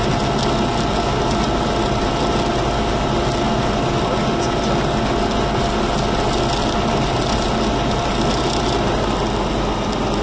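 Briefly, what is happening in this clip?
Diamond HK36 Super Dimona motor glider's piston engine and propeller running steadily, heard from inside the cockpit as a constant drone.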